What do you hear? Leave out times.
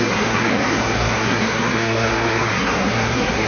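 R68 subway car standing at the platform, its air-conditioning and onboard equipment running with a steady hum and a low drone.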